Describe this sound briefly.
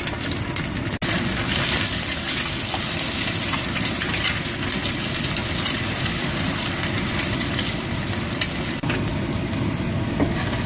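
Eggs frying in oil in a pan with a steady sizzle and small pops.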